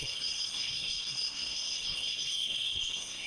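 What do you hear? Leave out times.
Night chorus of calling insects.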